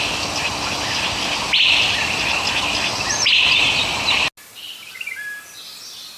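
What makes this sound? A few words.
bird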